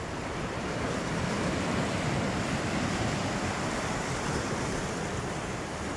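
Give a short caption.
Sea surf breaking and washing over shoreline rocks.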